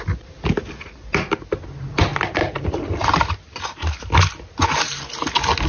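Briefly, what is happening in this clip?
Close-up journaling sounds: metal tweezers tapping and scraping on a paper journal page as small stickers are peeled and pressed down.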